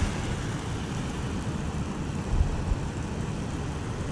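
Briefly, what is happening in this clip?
Soft-wash spray gun on a hose spraying a steady stream of cleaning solution onto asphalt roof shingles, a steady hiss and splatter, with wind rumbling on the microphone.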